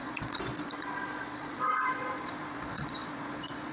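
Computer keyboard keystrokes: a few quick clicks near the start and a single sharper click about three seconds in, with a short faint tone about two seconds in.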